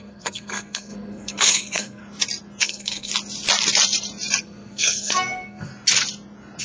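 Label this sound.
foil wrapper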